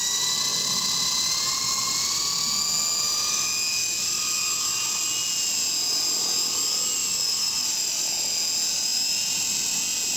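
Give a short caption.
Hummingbird FP fixed-pitch micro RC helicopter spooling up.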